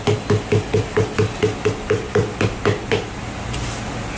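Wooden dabla knocking against a paratha roti on a hot tawa as buss up shut is made, about four strokes a second, stopping about three seconds in. A short burst of scraping noise comes near the end.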